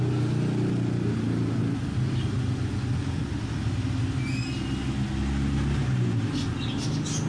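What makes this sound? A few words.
vehicle engine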